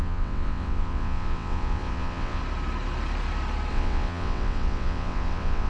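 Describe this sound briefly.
Steady rumble of city road traffic.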